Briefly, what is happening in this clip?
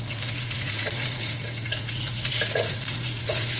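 Chopped onion sizzling in hot oil in a skillet.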